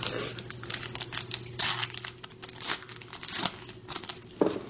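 Foil wrapper of a Topps baseball card pack being torn open and crinkled in the hands: a run of irregular crackles and rustles.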